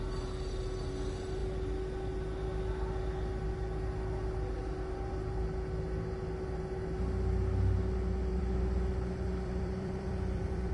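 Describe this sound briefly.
Mobile crane's diesel engine running steadily while hoisting a load.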